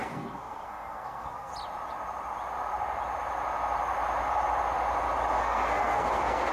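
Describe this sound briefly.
First Great Western InterCity 125 High Speed Trains passing one after another.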